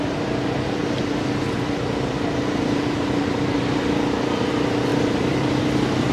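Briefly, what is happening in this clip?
A steady engine hum.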